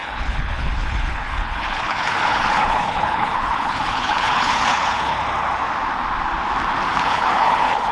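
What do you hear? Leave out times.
Jet airliner engines, a steady whine over a rushing roar.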